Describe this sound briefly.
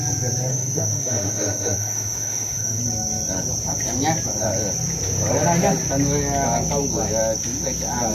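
Many farmed black crickets chirping together in one steady, unbroken high trill, with people talking indistinctly underneath.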